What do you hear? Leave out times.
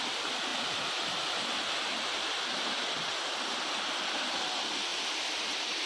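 Waterfall cascading down stepped rock ledges into a pool: a steady, unbroken rush of falling water.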